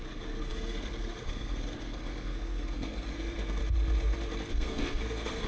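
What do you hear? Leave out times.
Enduro dirt bike's engine running over rough, rocky trail, heard from the rider's helmet camera with low rumble and knocks from the ground.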